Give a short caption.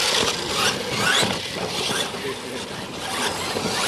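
Electric motors of two Losi LMT radio-controlled monster trucks racing, whining up and down in pitch in repeated high sweeps as they accelerate and let off.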